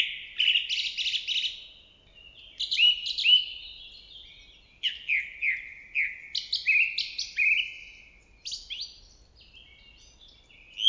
Sound effects > Animals
Beautiful birdsong 8
calm, background, rural, peaceful, environmental, atmosphere, singing, Poland, soundscape, forest, European-forest, natural, ambience, birdsong, outdoor, field-recording, birds, wild